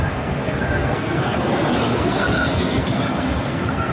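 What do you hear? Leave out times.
Steady drone of road traffic on a multi-lane parkway, with faint whining tones on top.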